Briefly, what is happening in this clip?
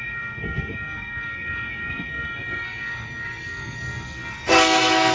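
Level crossing warning bell ringing steadily with a rapid pulse while the red lights flash.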